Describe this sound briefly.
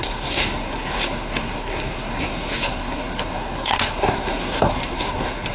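Close-up chewing and biting of lettuce-wrapped pork, with scattered small clicks of chopsticks and plastic takeout containers, over a steady low hum.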